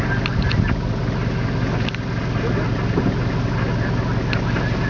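A vehicle's engine idling with a steady low rumble, with a few faint ticks.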